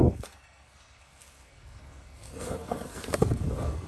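A loud handling thump right at the start, then, after a short lull, rustling and clatter of a hand moving plastic-wrapped tools about in a fabric tool bag and reaching for a cardboard box.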